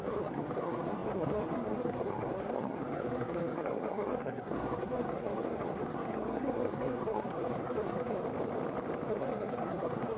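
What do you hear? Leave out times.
Steady roar of a wooden soapbox cart's wheels rolling fast over asphalt during a downhill run, heard from a camera mounted on the cart itself.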